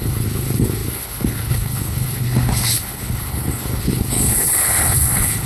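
Domestic cat purring steadily from very close, a continuous low rumble.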